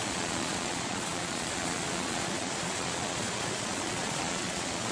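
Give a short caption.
Hogsback Falls on the Rideau River rushing in high water, a loud, steady wash of white water pouring over the ledges.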